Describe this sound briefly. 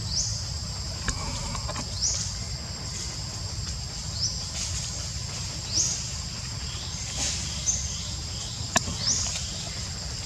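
A steady, high-pitched insect chorus, with short upward chirps over it and a few sharp clicks, over a low outdoor rumble.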